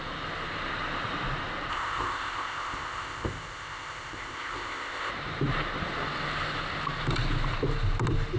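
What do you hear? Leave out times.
Water lapping and slapping against a plastic sit-on-top kayak hull.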